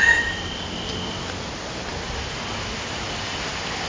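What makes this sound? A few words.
rooster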